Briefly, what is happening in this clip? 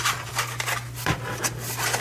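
Plastic opening cards scraping and clicking against the plastic shell of an Amazon Fire HD 8 tablet as they are worked along its seam to pry the back off.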